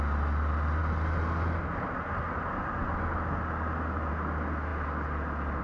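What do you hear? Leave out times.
Stock exhaust of a Hyundai i20 Elite's 1.2-litre four-cylinder petrol engine on the move, heard right at the tailpipe.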